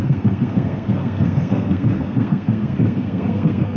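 Passenger train running at speed, heard from inside a carriage: a steady low rumble of the wheels on the rails with continuous rattling.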